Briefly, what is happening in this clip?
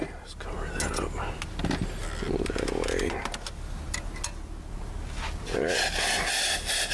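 Handling clinks and knocks from a plastic spoon in a metal coffee can and a steel saucepan.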